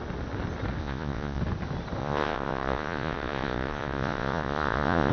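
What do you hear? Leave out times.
Wind buffeting the microphone in a strong onshore breeze, with surf washing in beneath it.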